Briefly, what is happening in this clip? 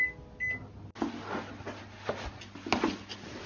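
Microwave oven keypad beeping a couple of times as it is set, over the oven's low hum.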